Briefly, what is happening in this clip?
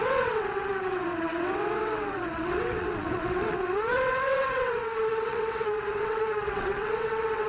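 Vortex Pro 250 FPV racing quadcopter's brushless motors and propellers whining, heard from its onboard camera; the pitch rises and falls with the throttle.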